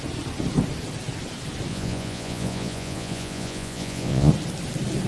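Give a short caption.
Steady rain falling, with low rumbles of thunder that swell a few times.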